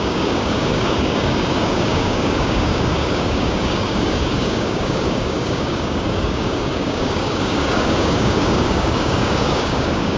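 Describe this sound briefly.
Surf washing and breaking over a rocky shore, a steady rushing.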